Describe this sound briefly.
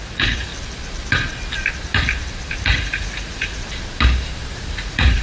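Basketball dribbled on an asphalt driveway.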